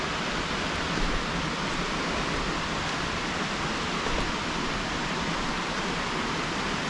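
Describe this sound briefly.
Waterfall: a steady, even rush of falling water.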